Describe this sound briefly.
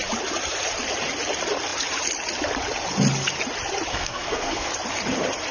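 Shallow stream trickling steadily over stones.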